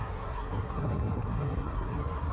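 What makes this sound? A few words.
truck engine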